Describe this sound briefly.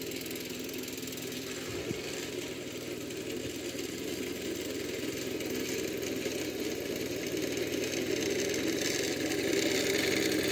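Late-1940s Atco Lightweight 12-inch cylinder lawn mower, its small petrol engine running steadily as it is pushed through long grass.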